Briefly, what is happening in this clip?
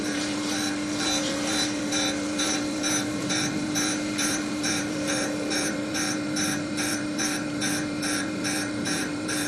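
Surface grinder running, its wheel grinding a cold-rolled steel block and throwing sparks.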